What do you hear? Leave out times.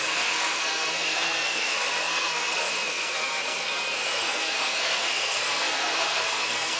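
Quadcopter's four brushless motors and propellers whining steadily as it hovers low, the pitch wavering slightly as the motors adjust speed.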